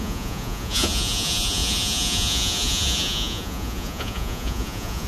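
Cordless electric screwdriver running, turning out the cover screws of a car engine ECU's metal case: a high whir that starts about half a second in, runs for about two and a half seconds and stops, then starts again near the end.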